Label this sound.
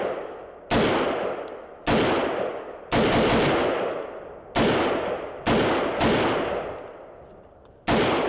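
gunshot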